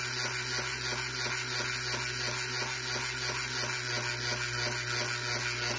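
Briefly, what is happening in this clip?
Small battery-powered electric motor and plastic gearbox of a Tamiya Flying Seagull display kit running steadily, driving the crank that flaps the seagull's wings.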